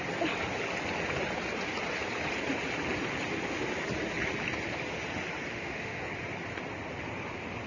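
Steady rushing of a waterfall and river water pouring over rocks, with a brief thump on the microphone near the start.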